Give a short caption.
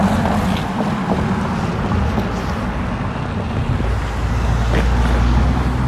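City street traffic noise.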